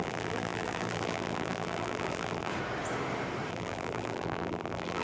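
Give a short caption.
Double-stack intermodal container cars of a freight train rolling past: a steady rumble of wheels on rail with occasional clatter over the rail joints.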